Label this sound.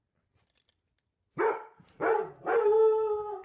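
dog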